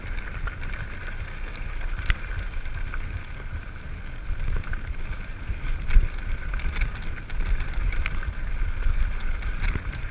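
Mountain bike rolling down a dirt and gravel track, with wind buffeting the microphone over a constant tyre rumble. Scattered sharp clicks and rattles come from the bike over bumps.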